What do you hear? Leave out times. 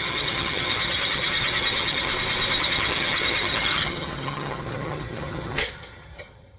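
Bench pillar drill's motor starting.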